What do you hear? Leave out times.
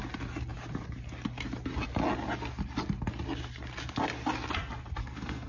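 An empty leather tote bag being handled and turned over, giving irregular rustles, creaks and light knocks of the leather and its straps.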